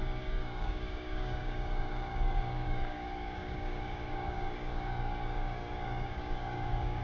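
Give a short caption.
EBKO Cimarron ski boat's engine running steadily at towing speed over a low rush of wind and water.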